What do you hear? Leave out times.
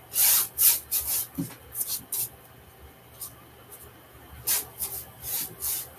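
Paintbrush loaded with acrylic paint scraping and swishing across a stretched canvas, in three runs of quick short strokes with brief pauses between them.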